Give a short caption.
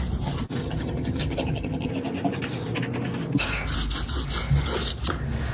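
Steel tweezer tips being sharpened, rubbed back and forth on a sharpening stone: a faint, quick run of scratching strokes.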